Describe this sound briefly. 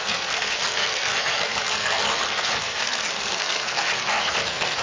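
Hail and rain pelting a wooden deck: a loud, dense, steady clatter of small hailstones striking the boards.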